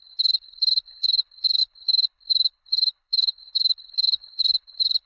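Cricket chirping: loud, evenly spaced chirps a little over two a second, with a faint steady trill at the same high pitch between them, starting abruptly.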